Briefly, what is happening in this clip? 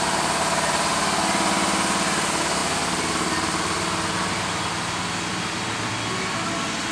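Steady mechanical drone, an engine-like hum with a constant pitch over a broad hiss, holding level without change.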